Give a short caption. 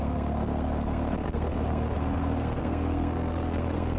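Royal Enfield Classic 350's single-cylinder engine running on the move through a short Punjab silencer with the catalytic converter kept, heard from the rider's seat. The exhaust note is steady, loud and somewhat bassy and softened, its pitch dipping and rising a few times as the throttle changes.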